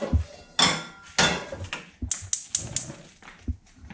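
Gas stove burner igniter clicking rapidly, about five clicks a second, as the burner is lit under a wok. Before it come a few knocks and two louder noisy bursts from the cookware being handled.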